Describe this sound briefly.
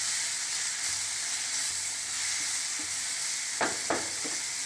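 Onion-tomato masala sizzling in a nonstick pan as a wooden spatula stirs and scrapes it, frying in freshly added chilli powder, garam masala and coriander powder.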